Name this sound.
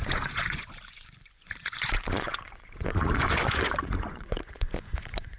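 water splashing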